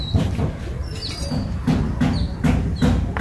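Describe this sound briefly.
A blade scraping and cutting an Anabas (climbing perch) on a plastic tray in a series of sharp strokes.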